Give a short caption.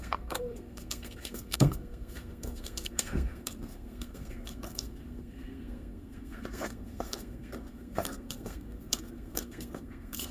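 Wire whisk clicking and scraping against a stainless steel mixing bowl while stirring thick pudding and whipped topping together: irregular metallic ticks.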